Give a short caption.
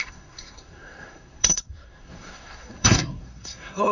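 Wrench clinking and knocking against a seized steel shock-absorber mounting bolt.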